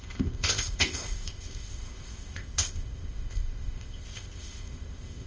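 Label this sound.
craft embellishments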